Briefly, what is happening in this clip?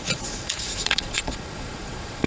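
Handling noise: a scattered run of about ten small, sharp clicks and crinkles.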